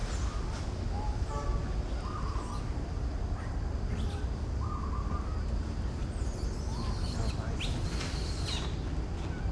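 Outdoor ambience: birds chirping here and there, with a cluster of higher calls near the end, over a steady low rumble.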